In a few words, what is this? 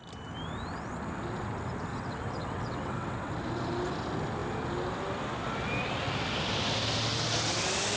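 helicopter rotor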